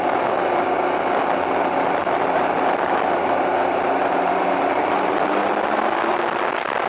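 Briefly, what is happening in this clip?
Can-Am Ryker three-wheeler's engine running at low speed.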